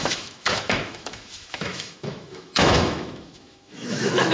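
A couple of sharp knocks, then a door slammed shut hard about two and a half seconds in, the bang dying away over about a second.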